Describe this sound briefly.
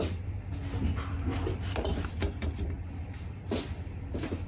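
Kitchen handling sounds: scattered clinks and knocks of a metal spoon and a glass bowl against the dish and counter.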